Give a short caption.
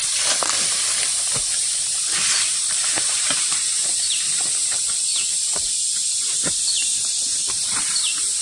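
Steady high-pitched hiss of an insect chorus on a brushy hillside.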